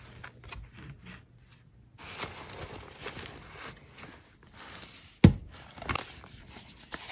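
Packaging and soft fabric being handled and rustled during an unboxing, with a sharp knock a little before five and a half seconds in and a smaller one just after.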